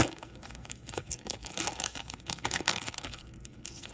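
Foil trading-card pack (Panini Select FIFA) crinkling and tearing as it is ripped open by hand: a dense run of sharp crackles, loudest at the very start, dying down in the last second.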